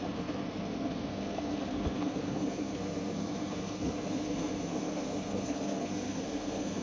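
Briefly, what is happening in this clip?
Fensa turbine washing machine washing a load: its motor hums steadily as the impeller churns the soapy water.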